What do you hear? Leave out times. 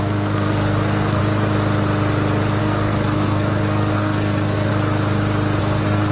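Briggs & Stratton single-cylinder four-stroke engine on a push mower, running steadily just after starting, its pitch shifting slightly a few times. It follows a poor startup, which the owner puts down to a blockage in the uncleaned carburetor starving the fuel flow.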